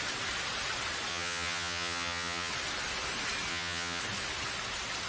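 Steady rushing of a waterfall and stream pouring over rocks.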